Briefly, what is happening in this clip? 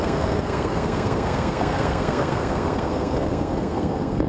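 Wind buffeting a bonnet-mounted camera's microphone over the running of a Subaru Forester 2.5XT's turbocharged flat-four engine, driven at track speed.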